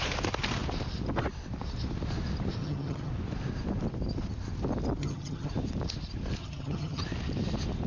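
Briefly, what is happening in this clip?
A pony galloping on turf, its hoofbeats close and rapid, under heavy wind noise rumbling on the microphone.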